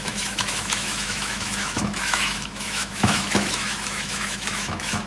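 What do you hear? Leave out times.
Cookie dough being mixed by hand in a plastic bowl, an egg being worked into creamed butter and sugar: irregular soft squishing and scraping.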